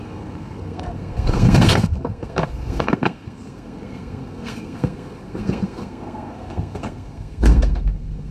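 Handling noises: a few light clicks and knocks, a short scraping rustle about two seconds in, and a sharper knock near the end.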